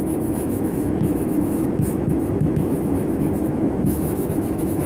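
Chalk writing on a chalkboard: faint scratching of the letters with a few light taps as the chalk strikes the board.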